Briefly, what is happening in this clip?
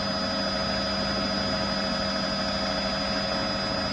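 Helicopter in flight, heard as a steady drone with several constant whining tones that do not change.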